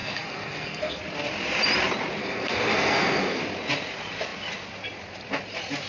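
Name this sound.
car horn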